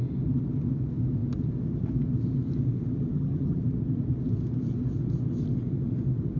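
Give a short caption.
Steady in-flight cabin noise of an Airbus A330-300: a low, even drone of its Rolls-Royce Trent 700 engines and the airflow over the fuselage, heard from a window seat.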